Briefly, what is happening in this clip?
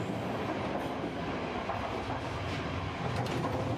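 Ganz-MÁVAG diesel multiple unit running, heard from inside the carriage.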